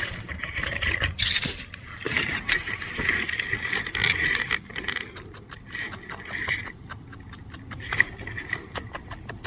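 Fingers scraping and brushing loose, gravelly soil in a small dug hole, with many small clicks of grit and pebbles.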